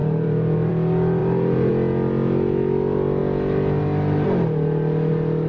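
Car engine fitted with long-tube headers pulling under acceleration, heard from inside the cabin as a loud, steady exhaust drone whose pitch climbs slowly. About four and a half seconds in the pitch falls sharply, then holds at the lower note.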